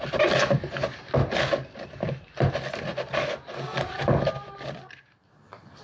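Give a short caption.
Hands cleaning a plastic poultry waterer: an irregular run of knocks, clatters and scrubbing squeaks.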